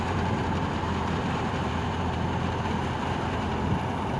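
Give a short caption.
Wheat thresher running: a steady, loud machine drone.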